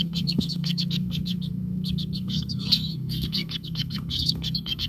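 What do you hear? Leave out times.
Kingfisher nestlings calling.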